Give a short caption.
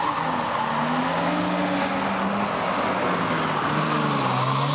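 Car engine revving up and down over and over as the car drifts.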